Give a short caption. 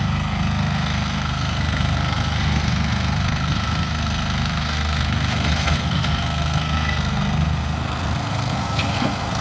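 Floating mini excavator's engine running steadily as the machine digs, with a steady higher whine over the low engine note.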